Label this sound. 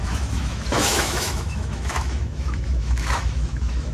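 footsteps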